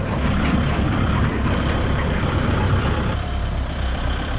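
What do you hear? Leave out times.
Kubota MU5501 tractor's four-cylinder diesel engine running steadily as the tractor drives.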